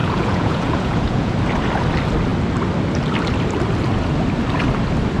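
A mountain stream flowing over rocks, a steady rushing of water, with a few faint light ticks scattered through it.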